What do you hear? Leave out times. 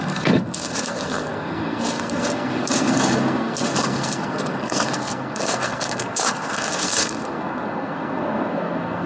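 Handling noise: irregular rustles and small clicks from paper and a hand-held recording device being moved about.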